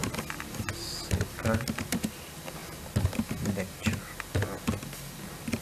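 Typing on a computer keyboard: irregular keystrokes, a few a second, one louder key strike about a third of the way in.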